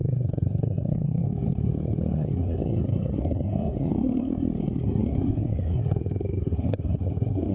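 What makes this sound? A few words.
quad engine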